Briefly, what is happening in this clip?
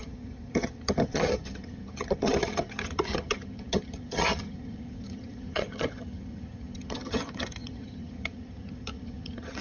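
A white plastic scraper scraping and scooping soft frost buildup off the inside walls and floor of a freezer, in irregular scraping strokes.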